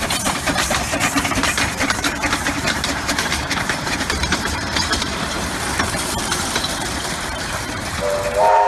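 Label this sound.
steam locomotive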